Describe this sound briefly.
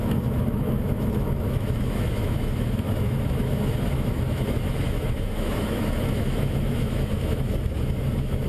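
Inside the cabin of a BMW 540, the V8 engine runs at a steady cruise, mixed with tyre noise on a wet road surface.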